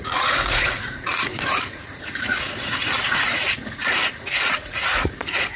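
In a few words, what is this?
scraping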